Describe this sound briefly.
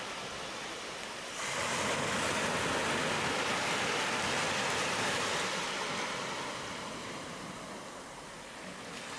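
Small waves breaking and washing up a sandy beach.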